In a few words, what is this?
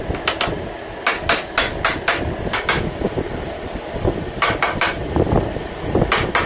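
hammer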